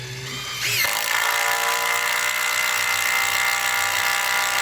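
Cordless Makita impact driver hammering as it drives a screw, running on its speed setting 3. It is a loud, steady buzzing rattle that builds up about a second in and carries on without letting up.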